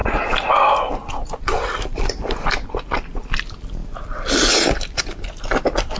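Close-miked eating: a person biting and chewing meat off a braised bone, with many short wet clicks of the mouth and a louder burst about four and a half seconds in.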